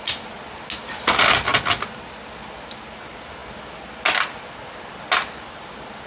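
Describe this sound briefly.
Small plastic parts of a WLtoys 1/28 RC car being taken apart by hand: scattered sharp clicks and taps as pieces are worked loose and set down on a cutting mat.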